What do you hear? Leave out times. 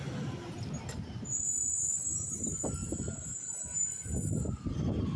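Mack LR garbage truck's diesel engine running as the truck moves off down the street.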